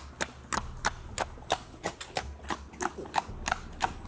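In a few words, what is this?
horse hooves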